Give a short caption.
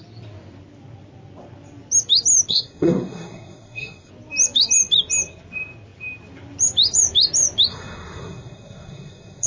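Cinereous tit (gelatik batu) singing.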